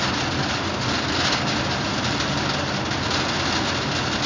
Grenzach-Wyhlen, Kraftwerk, north bank - window grating
window grating trembling as the huge turbines shake up the whole building of the hydro plant.